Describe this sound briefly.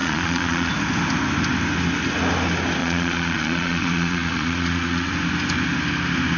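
Large Jacobson mower's engine running steadily under load while mowing, slowly growing louder.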